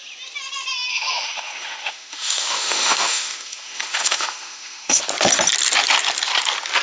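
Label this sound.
cardboard packaging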